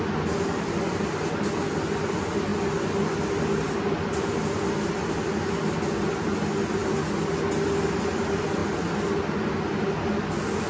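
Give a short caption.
Compressed-air paint spray gun hissing as paint is sprayed onto a car's rear quarter panel, over the steady hum of ventilation fans.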